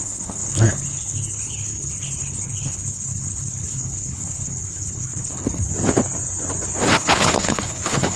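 Steady high-pitched insect chorus running on throughout. A sharp click comes about half a second in, and a burst of rustling and knocks, louder than the chorus, comes about three quarters of the way through.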